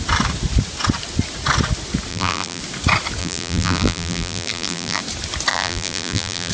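Horse hoofbeats on the sand footing of a riding arena, a faint, steady stride rhythm of soft thuds with gritty scuffs, loudest about four seconds in as a horse passes close by.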